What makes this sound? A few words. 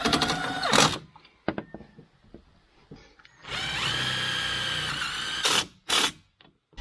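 power drill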